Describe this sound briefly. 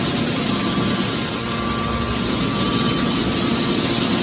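Hydraulic scrap metal baler's power unit running with a steady hum and a higher whine.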